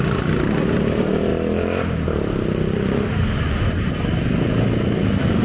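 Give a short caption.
Street traffic: vehicle engines running and passing close by, a steady low engine noise throughout.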